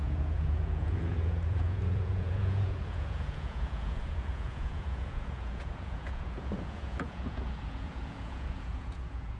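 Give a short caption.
Traffic noise with a heavy road vehicle's engine going by.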